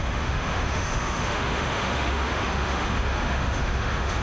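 Loud, steady street noise with a deep engine rumble, like heavy vehicles idling, and a faint high whistle about a second in.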